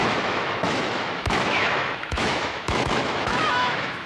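Handgun shots in a film gunfight: about six sharp shots, one every half second to second, each echoing in a large room.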